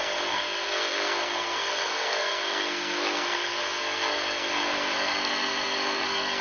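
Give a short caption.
DEWALT DCS382 cordless reciprocating saw running steadily as its blade cuts into a 2x4 piece of lumber, a continuous motor whine with the sawing of the blade in the wood.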